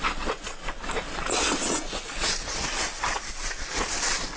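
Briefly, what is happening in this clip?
Close-miked mukbang eating: loud, continuous chewing and lip-smacking as sauce-dipped seafood is bitten and eaten.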